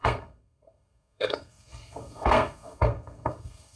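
Hands kneading an oily muhammara paste in a glass bowl: a few short squelching thuds and knocks of hands against paste and bowl, the loudest about two and a half seconds in, with three quicker ones just after.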